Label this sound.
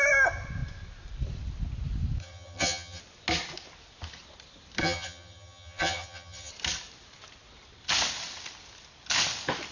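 chicken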